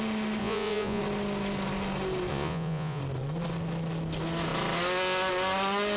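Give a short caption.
Supercharged Honda K24 four-cylinder race engine, a Kraftwerks-blown 2007 Euro K24, heard from inside the cabin at full throttle on a time-attack lap.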